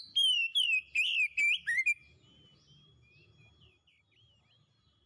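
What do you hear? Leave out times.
Oriental magpie-robin singing in loud bursts of rapid, downward-slurred whistled notes.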